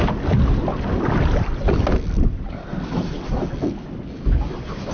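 Wind buffeting the microphone, with water and hull noise from a small boat in rough seas; louder in the first half, easing off about two and a half seconds in.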